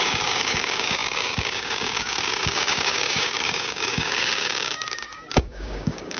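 A consumer firework spraying sparks with a steady loud hiss and scattered small crackling pops, then two sharp bangs near the end as coloured stars burst overhead.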